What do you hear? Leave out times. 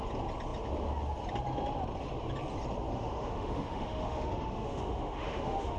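Matterhorn fairground ride spinning at speed, heard from a rider's car: a steady rushing of wind over the microphone with the car clattering and rattling on its track.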